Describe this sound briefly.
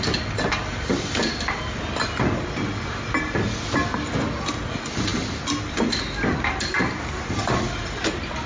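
Stainless-steel vacuum flasks clinking and knocking at irregular moments as they are handled and rolled through a running bottle labeling machine, over a steady machine hum.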